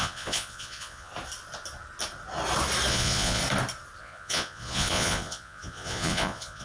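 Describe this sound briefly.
Box cutter slitting the plastic wrap and cardboard of a large box: faint scattered clicks and scrapes.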